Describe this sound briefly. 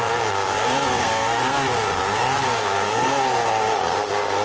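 New West 707 chainsaw running at high revs while ripping lengthwise through a squared timber beam.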